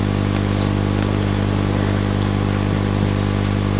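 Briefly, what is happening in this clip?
Steady low hum with even overtones, unchanging in pitch and level.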